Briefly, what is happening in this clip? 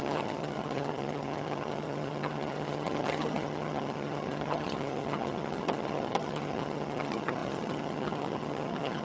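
1997 Land Rover Discovery driving through deep snow, heard from inside the cabin: a steady engine and drivetrain rumble with scattered knocks and thuds.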